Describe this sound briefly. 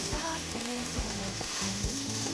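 Chopped cabbage, tomato and tofu sizzling in a frying pan while being stirred, with a steady frying hiss.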